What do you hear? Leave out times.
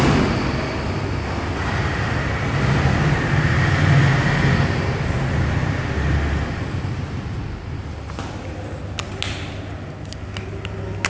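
Steady low background rumble while a marker draws on a whiteboard.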